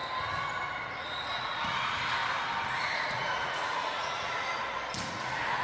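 Volleyball thumping on a gym floor and off players' hands, several dull hits, the sharpest about four and a half seconds in, over a steady background of crowd voices.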